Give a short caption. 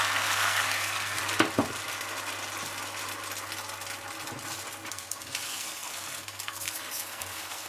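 Crepe batter frying in a hot pan.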